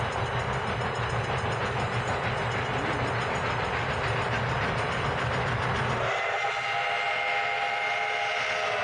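Steam whistle of ex-Canadian National 0-6-0 steam locomotive #7470 sounding one long, steady blast of several notes at once. It starts about two-thirds of the way in and briefly dips near the end. Before it there is a steady rushing noise with a low rumble.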